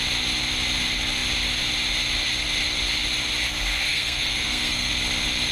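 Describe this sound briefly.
Yamaha Cygnus scooter's single-cylinder engine running at a steady cruising speed, its pitch holding level, under a constant rush of wind over the helmet-mounted microphone.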